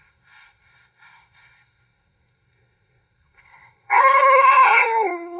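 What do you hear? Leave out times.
Baby vocalising with a pacifier in its mouth: two long, loud, high-pitched calls.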